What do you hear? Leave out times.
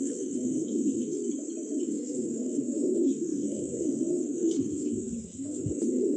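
A flock of domestic pigeons cooing, many low coos overlapping without a break.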